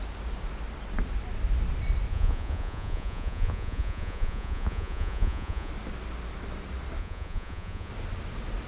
Cuenca, Cuenca, España - #SoundwalkingCuenca 2015-11-27 Crossing a wooden bridge over the Júcar river, Cuenca, Spain
Soundwalking - crossing a wooden bridge over the river Júcar, Cuenca, Spain.
Ludh binaural microphones -> Sony PCM-D100
27 November 2015